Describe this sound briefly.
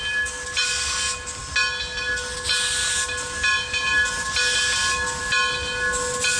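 Frisco 1630, a 2-8-0 steam locomotive, working toward a grade crossing with its whistle blowing several notes at once, held long, over a quickening beat of exhaust chuffs.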